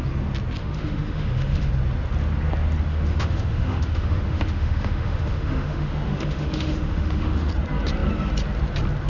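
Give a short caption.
Street traffic.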